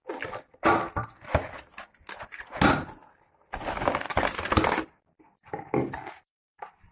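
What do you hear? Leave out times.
Plastic cling film being pulled off its roll, crinkled and pressed over a bowl of dough to seal it while it rises.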